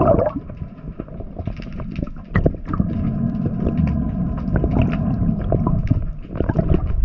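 Underwater sound picked up by a diver's camera: a low, even rumble of moving water with many scattered clicks and small knocks.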